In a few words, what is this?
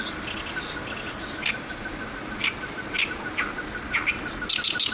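reed warbler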